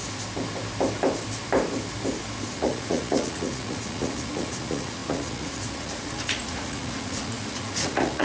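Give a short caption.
Dry-erase marker writing on a whiteboard: a run of short squeaky strokes as a heading is written.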